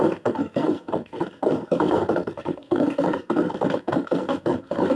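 A utensil stirring water with dissolving salt and baking soda inside a plastic bottle, tapping and scraping against the plastic in a quick, irregular run of clicks.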